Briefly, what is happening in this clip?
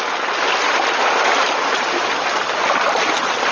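Running water of a stream.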